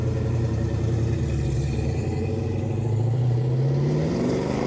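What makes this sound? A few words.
car engine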